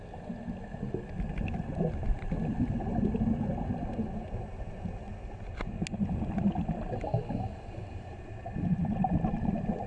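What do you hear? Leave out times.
Scuba diver's regulator underwater.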